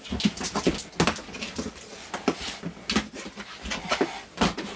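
A box cutter slitting the packing tape on a large cardboard carton, and the cardboard flaps being pulled and handled: a run of irregular scrapes, clicks and knocks.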